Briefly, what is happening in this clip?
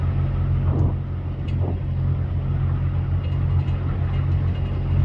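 A boat engine running at a steady speed with a low, even hum.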